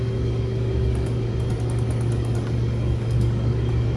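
Scattered light clicks of a computer keyboard and mouse being worked, over a steady low hum.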